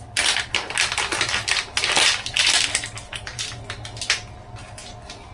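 Irregular light clicks and taps, several a second, thinning out and dying away about four and a half seconds in.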